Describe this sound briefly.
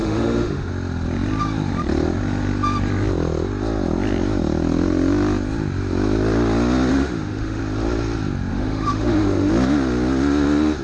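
Off-road dirt bike engine revving up and down over and over as the rider works the throttle along a rough singletrack trail.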